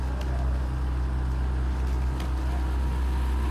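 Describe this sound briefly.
Motorboat engine running steadily close to the microphone, a loud low hum that does not change, with water noise over it.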